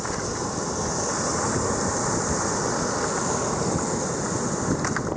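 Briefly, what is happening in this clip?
Wind buffeting the microphone over the steady rush of ocean surf and breaking white water.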